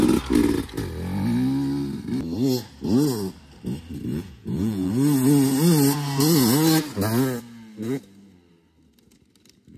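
300 cc two-stroke enduro dirt bike riding off and accelerating along a sand track, its engine note rising and falling over and over as the throttle is worked. The engine fades out about eight seconds in, leaving quieter sounds near the end.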